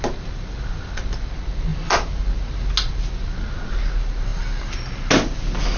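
A few short, sharp clicks and slaps, the loudest about two and five seconds in, over a steady electrical hum.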